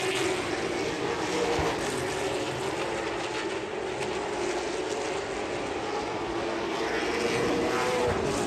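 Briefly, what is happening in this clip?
Late model stock car V8 engines running at racing speed, a steady engine drone.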